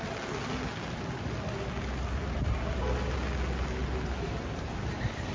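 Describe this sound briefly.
Steady rain falling on an umbrella and the wet street.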